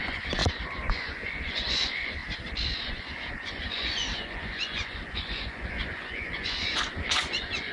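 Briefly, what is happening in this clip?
A flock of gulls calling continuously, many cries overlapping.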